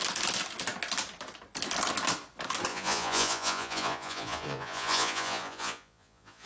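Metallic anti-static bag crinkling and crackling as it is handled and opened, in bursts, with a brief pause about five and a half seconds in.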